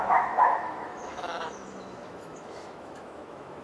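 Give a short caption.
Blue-and-yellow macaws calling in three short bouts.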